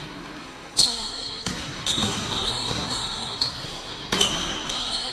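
Basketball bouncing on a hardwood gym floor: a few sharp bounces, each with a ringing echo.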